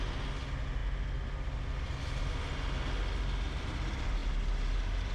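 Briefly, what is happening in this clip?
Semi truck's diesel engine running with a steady low drone.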